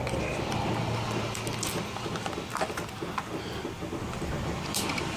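Handling noise as a camera is fitted onto a quick-release mount: scattered small clicks and taps, with one sharper click about four and a half seconds in.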